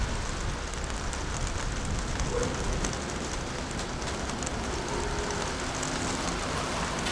Poznan, Piatkowo district, bus stop on Strozynskiego Str. - rain on bus stop roof
rain drops on plastic roof + street noise